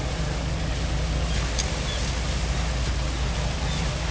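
Steady shoreline noise of wind on the microphone and small waves on a gravel beach, with a deep rumble underneath. A faint short high call about two seconds in.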